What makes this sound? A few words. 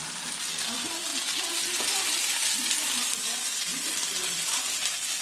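frying food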